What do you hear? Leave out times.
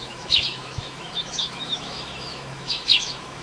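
Eurasian tree sparrow chick begging to be fed from a nest box.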